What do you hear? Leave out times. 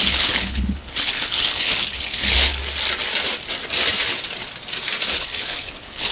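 Thin plastic bag crinkling in irregular bursts as a ball of dough is worked out of it by hand.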